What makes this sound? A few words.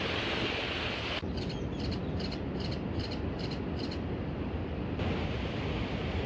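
ocean surf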